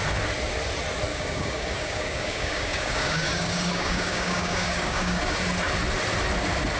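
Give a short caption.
Idling vehicle engines and road traffic making a steady low rumble.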